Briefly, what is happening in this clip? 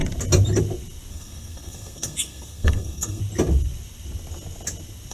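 Scattered muffled thuds and clunks with a few sharp clicks: someone working at a pickup truck with a flat tire, heard from inside its cab.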